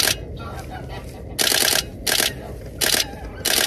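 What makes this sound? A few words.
camera shutter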